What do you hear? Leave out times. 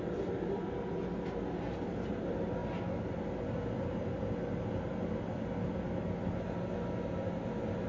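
Steady interior noise of an M7 electric railcar, heard inside its small restroom: a low rumble under a constant hum of several tones.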